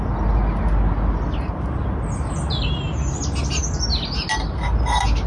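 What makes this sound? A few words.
birds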